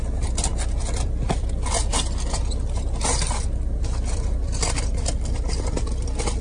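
Sausage sizzling in a hot skillet: irregular crackles and pops over a steady low hum.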